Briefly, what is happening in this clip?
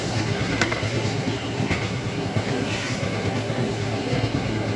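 An engine idling with a fast, even rhythmic clatter, with a few sharp clicks over it.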